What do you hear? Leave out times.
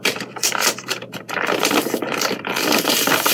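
Cardboard packaging of a trading-card pin box being torn open and handled.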